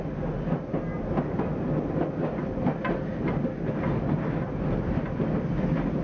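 Train running along the track, heard from the driver's cab: a steady rumble of wheels and running gear, with irregular clicks and clacks as the wheels pass over rail joints.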